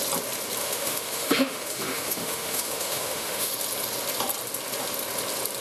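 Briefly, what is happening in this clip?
Smoked breakfast bacon sizzling and crackling steadily in a frying pan, while a metal fork turns the strips, scraping and tapping against the pan.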